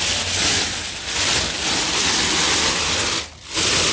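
Thin paper of a sky lantern rustling and crinkling as it is handled and fluffed open, with a short pause about three and a half seconds in.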